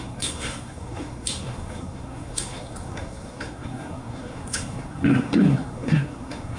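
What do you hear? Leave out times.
Eating sounds of someone chewing and eating rice by hand from a steel plate: scattered soft clicks, smacks and small ticks.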